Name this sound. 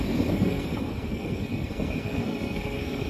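ship machinery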